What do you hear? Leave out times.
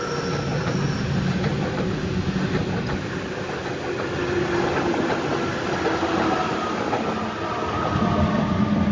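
Sydney Trains Waratah double-deck electric train approaching and running past close by.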